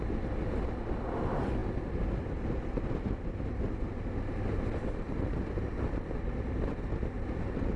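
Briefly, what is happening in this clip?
Motorcycle cruising at a steady road speed: a constant engine drone under heavy rushing noise from the wind, with no change in speed.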